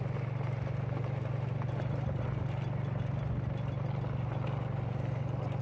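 ATV engine running steadily as it is ridden along, a continuous low hum with no change in pitch.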